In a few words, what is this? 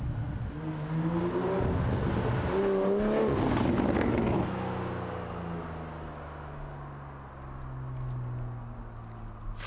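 car exhaust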